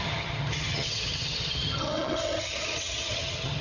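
Basketball game sounds on a hard court: the ball bouncing, a few thuds, and players' voices calling out.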